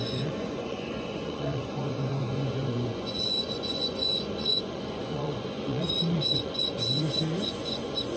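Dental lab handpiece with a bur grinding down a stone model's teeth: a steady motor hum with gritty cutting bursts from about three and a half seconds in.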